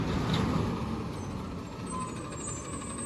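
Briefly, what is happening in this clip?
Automated side-loader garbage trucks collecting curbside carts: the diesel engine runs and revs up while the hydraulic arm grabs, lifts and shakes the carts into the hopper, with repeated knocks and clatter of the carts against the truck.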